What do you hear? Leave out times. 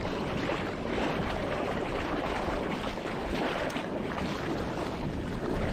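Wind buffeting the camera microphone over the wash of shallow water.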